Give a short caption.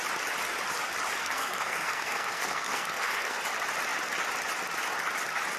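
Concert audience applauding: dense, even clapping that breaks out all at once and keeps up steadily.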